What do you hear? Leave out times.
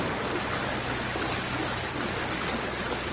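Steady rush of water, with a low steady hum underneath.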